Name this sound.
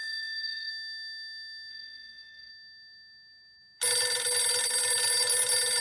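telephone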